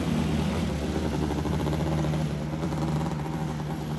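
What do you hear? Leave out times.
A 270 micro sprint car's engine running laps on a dirt track.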